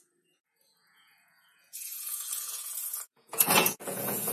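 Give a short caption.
A few short bursts as soaked rice and lentils are tipped into a tabletop wet grinder.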